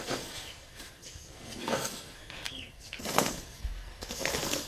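Rice grains spread out to dry on the ground being raked, a short hissing scrape with each stroke, about five strokes.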